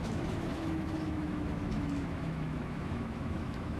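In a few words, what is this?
bus engine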